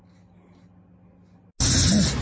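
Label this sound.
brush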